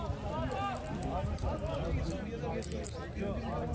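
Several distant voices calling and talking over one another across a football pitch, under a steady low rumble.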